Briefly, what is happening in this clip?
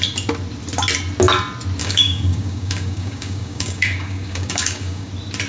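Water dripping.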